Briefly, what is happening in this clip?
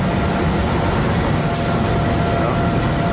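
Framo portable hydraulic cargo pump running at minimum hydraulic pressure: a loud, steady mechanical drone with a faint steady whine over it, and a few faint clicks.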